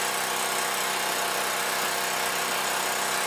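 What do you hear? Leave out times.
Power Fist 1-inch gas water transfer pump's small engine running steadily at full speed while pumping water through the hose.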